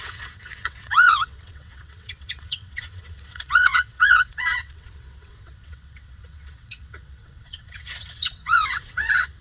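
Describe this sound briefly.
Baby monkey crying: short calls that fall in pitch.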